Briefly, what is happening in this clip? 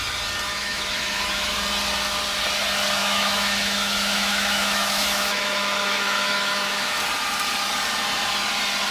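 Leaf blower running steadily, a constant motor hum under a loud rush of air.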